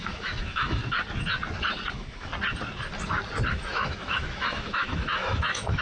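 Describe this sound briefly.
Rapid, rhythmic panting with the thud of footfalls, at a running pace on a trail in the heat.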